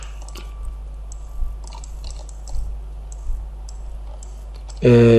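Computer mouse clicking a number of times, spaced irregularly, over a steady low electrical hum. Near the end a man's voice starts a drawn-out hesitation sound.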